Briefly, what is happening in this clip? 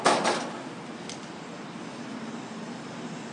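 Heavy wooden timbers knocking together as they are handled and set in place.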